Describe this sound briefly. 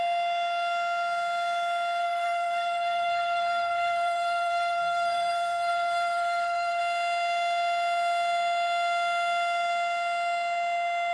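Erick 2 hp fire siren sounding a full alert, held at full speed on one steady, unwavering tone.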